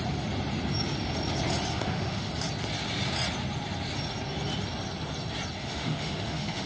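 Freight train wagons and the rear brake van rolling along the track, a steady rumble with a few faint clicks, slowly fading as the train moves away.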